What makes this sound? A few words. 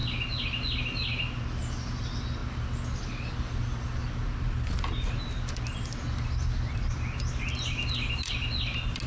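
bird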